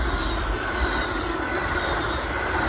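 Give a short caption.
Long train of Amtrak Auto Train autorack cars rolling past: steel wheels on rail with a steady low rumble, rhythmic clicking of wheels over rail joints, and a steady high wheel squeal.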